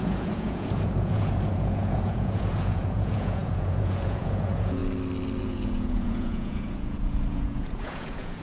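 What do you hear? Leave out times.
Water rushing and splashing past an inflatable dinghy running at speed, with wind buffeting the microphone. The dinghy's electric outboard adds no audible motor noise.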